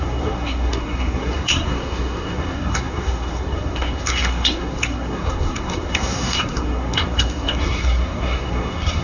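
Scattered small clicks and taps of mussel shells and a wooden spoon being handled over a steel pot of seafood noodle soup, the sharpest about one and a half seconds in, over a faint low hum.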